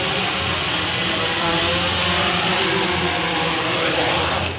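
Small quadcopter's electric motors and propellers whirring steadily with a high whine while it hovers just above the ground, cutting off abruptly near the end as it sets down.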